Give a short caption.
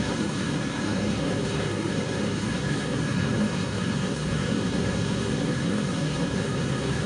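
Vehicle engine running at a steady, unchanging pitch with road noise while driving, heard from inside the cabin.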